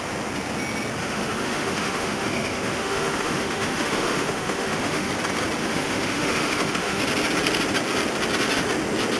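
Steam locomotive, tender and a wooden van rolling slowly past on the rails, their steel wheels clicking over the track. The clicking grows busier near the end.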